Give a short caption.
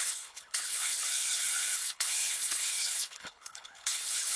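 Electric angle grinder grinding a steel shaft against its abrasive disc: a high whine that sags in pitch each time the metal is pressed in and climbs back when it eases off.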